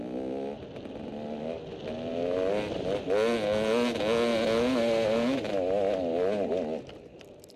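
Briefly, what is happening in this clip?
Off-road vehicle engine running over rough trail.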